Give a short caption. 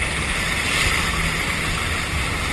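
Sailboat under way: water rushing along the hull and wind buffeting the microphone, in a steady wash that swells a little a couple of times.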